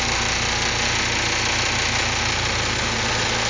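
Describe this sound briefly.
Caterpillar CS-583C single-drum roller's diesel engine running steadily with a deep, even hum as the machine moves slowly past close by.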